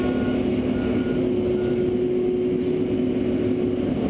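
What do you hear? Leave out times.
John Deere 843J feller buncher running steadily at close range, its diesel engine and hydraulics making a constant drone.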